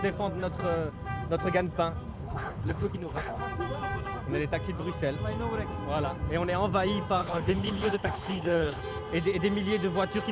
Place Poelaert, Bruxelles, Belgique - Taxis demonstration
Taxis protesting against Uber service.
Multiple taxi cars on the place, horns, klaxons. Voice in the megaphone and interviwe of a driver.
Manifestation de taxis contre la plateforme Uber.
20 December 2021, 10:20